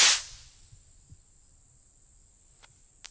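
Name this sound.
firework rocket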